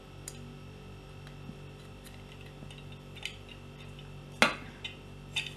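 Rubber gasket being worked by hand into the rim of a Hawkins pressure cooker's metal lid: a few light clicks and taps of the lid being handled, the sharpest a little before four and a half seconds in.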